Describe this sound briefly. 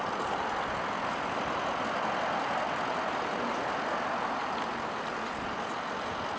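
Steady motor-vehicle and road traffic noise.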